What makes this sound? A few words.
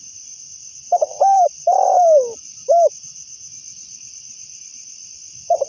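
dove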